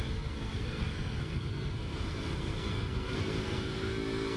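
Taotao Zummer 50cc four-stroke scooter engine running steadily at cruising speed while riding, under a heavy rumble of wind on the microphone. The engine note grows a little stronger near the end.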